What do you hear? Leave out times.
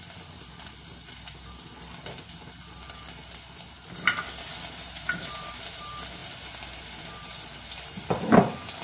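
Chopped onion frying in oil in a saucepan, sizzling while it is stirred with a spatula.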